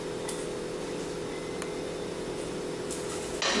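Kitchen room tone with a steady low hum and two faint light clicks. Near the end comes a sharp breath and a spoken "oh".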